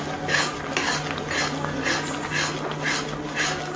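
Metal ladle stirring and scraping a thick milk and grated bottle gourd mixture around a metal kadhai, about two scrapes a second, with a sharp clink of the ladle on the pan at the start.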